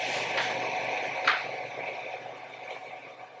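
Steady low hum and hiss with a few short clicks or taps: two close together near the start and one about one and a half seconds in.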